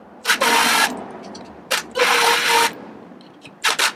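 Cordless electric screwdriver whirring in three short bursts of about half a second each, with a few clicks between, as it turns the saddle screws on a Telecaster bridge plate.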